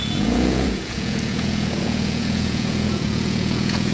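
Engine of a three-wheeled trike revving up in the first second, dropping back, then running steadily as the trike pulls away.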